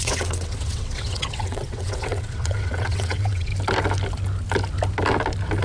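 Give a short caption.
Water pouring and dripping off a wet cast net as it is shaken out and gathered.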